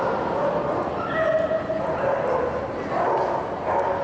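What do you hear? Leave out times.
Dogs barking and yipping again and again through the whole stretch, over the chatter of people around an agility ring.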